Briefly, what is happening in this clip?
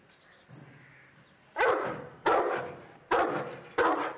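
Large dogs barking: first a run of deep, echoing barks.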